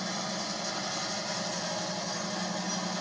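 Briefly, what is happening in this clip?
EMD GP15-1 diesel-electric locomotive passing close by, its engine running steadily with a low drone under a wide rushing noise.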